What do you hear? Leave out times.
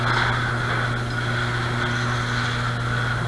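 Electric garage door opener running as the sectional door rolls up.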